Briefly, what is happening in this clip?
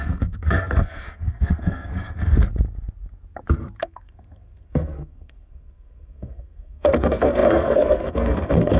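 Scraping, crunching and clicking heard through an underwater camera's waterproof housing as carp and small fish feed over the gravel lakebed right at the camera.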